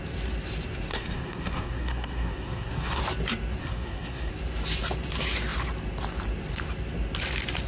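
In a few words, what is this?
shrink-wrap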